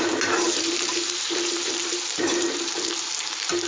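Sliced onions and spices sizzling in hot mustard oil in a kadhai, stirred with a steel ladle, with a sharp metal clink of the ladle against the pan about half a second in. A steady low hum runs underneath and breaks off briefly three times.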